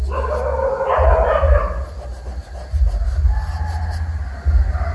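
An animal call lasting about a second and a half, followed by a fainter one near the end, over a steady low rumble.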